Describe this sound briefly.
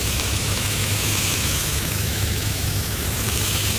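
Seasoned, oiled chicken breast pieces sizzling on the hot ribbed plate of an electric contact grill.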